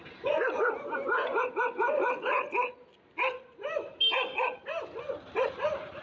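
A dog barking in quick, repeated high-pitched barks, several a second, with a short break about two and a half seconds in before the barking starts again.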